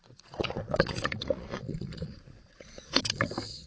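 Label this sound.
water splashing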